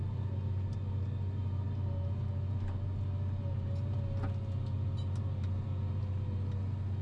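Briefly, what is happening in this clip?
Tractor engine heard from inside the cab, running steadily under load while towing a John Deere 2680H high-speed disk through pasture sod.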